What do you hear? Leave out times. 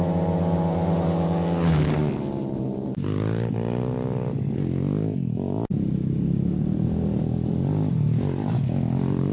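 170cc pit bike engines (a WPB 170 and a Demon X Detroit 170) revving hard as the bikes ride past, the pitch rising and falling again and again as the riders work the throttle and gears. The sound breaks off sharply several times where one clip jumps to the next.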